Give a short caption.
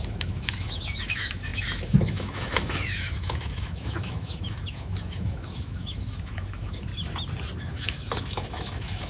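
Junglefowl in a pen clucking softly in short, scattered calls.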